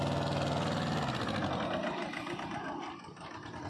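Mahindra Jivo 245 DI mini tractor's two-cylinder diesel engine running as the tractor is driven round in a turn. The steady engine note drops away about one and a half seconds in, is weakest around three seconds in, and comes back near the end.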